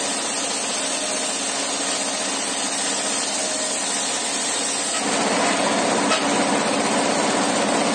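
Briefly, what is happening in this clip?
Engine-driven circular sawmill running steadily, its engine droning throughout.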